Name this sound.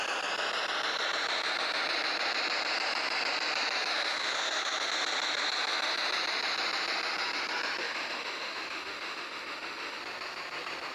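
vehicle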